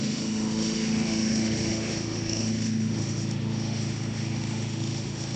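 A low, steady engine hum at an even pitch.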